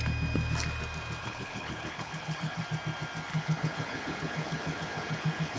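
Low mechanical pulsing, about five beats a second, with faint steady high-pitched tones above it.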